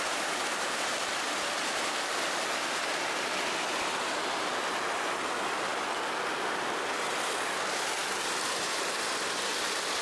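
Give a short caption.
River water pouring over the lip of a concrete crossing and churning into whitewater below.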